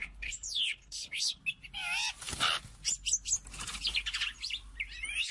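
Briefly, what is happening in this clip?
Red-billed blue magpie calling in rapid runs of sharp chirps and squawks, mixed with short whistled glides. The bursts are broken by brief pauses.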